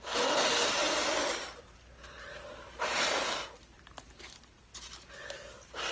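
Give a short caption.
Someone blowing through a straw onto wet poured acrylic paint to push it outward: five separate puffs of air.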